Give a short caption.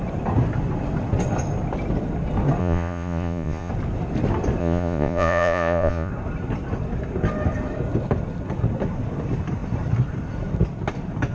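Open-top Blackpool 'Boat' tram running along jointed track: a steady rumble of steel wheels on rail with repeated clicks as the wheels cross the joints.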